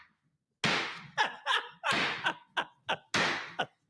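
Wooden gavel banging repeatedly on a desk: about ten sharp knocks in quick, uneven succession, starting about a second in.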